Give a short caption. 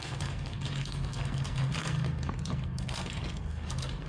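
Thin plastic packet crinkling as it is handled, an irregular run of crackles.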